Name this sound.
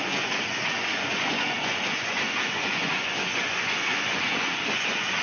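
passing train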